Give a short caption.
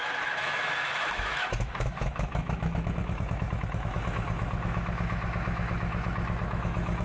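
Ursus C330 tractor's two-cylinder diesel engine being started.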